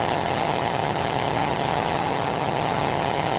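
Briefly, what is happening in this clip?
Gyroplane's piston engine and propeller running steadily under power during takeoff and climb-out, heard from the open cockpit.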